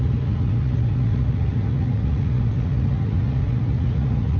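Steady low machine hum, unchanging throughout.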